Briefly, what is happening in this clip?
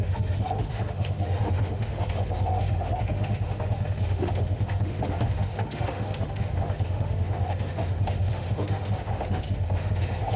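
Fishing boat's engine running steadily, with frequent irregular knocks and slaps of skipjack tuna landing and flapping on the wooden deck.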